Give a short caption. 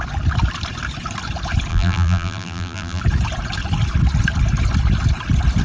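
Shallow ditch water trickling around a clogged culvert, with irregular low rumbles.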